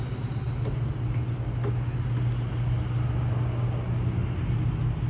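Steady low mechanical hum, like a motor or engine running, with a faint thin high whine above it.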